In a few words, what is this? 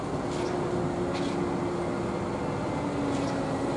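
concrete pump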